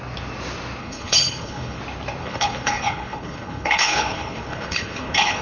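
Metal clinks and clicks of circlip pliers and a screwdriver against a steel snap ring and the hub bearing bore of a front steering knuckle, as the ring is squeezed and pried out. The loudest clink, which rings briefly, comes about three and a half seconds in, with smaller clinks before and after it.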